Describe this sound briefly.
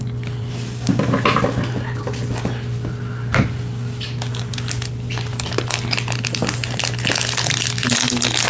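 Plastic wrapper of a Topps baseball card pack crinkling and tearing as it is opened by hand.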